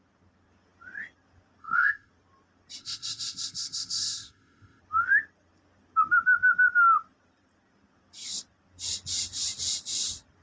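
A person whistling to call a dog: short rising whistle notes and a warbling trill, mixed with rapid runs of hissing 'shh' sounds. Two rising whistles come early, a hissing run follows, then another rising whistle and a trill, with more hissing near the end.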